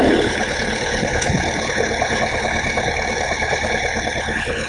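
Diesel engines of a tractor and a JCB 3DX backhoe loader idling steadily. A sharp knock right at the start, the loudest thing here, dies away quickly.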